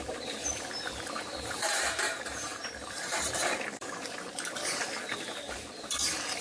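Stainless steel lid lifted off a steel kadai of cooked mutton curry and set down, with metallic clanks, the loudest about one and a half seconds in and more around three and five and a half seconds in. A metal spatula then knocks against the pan.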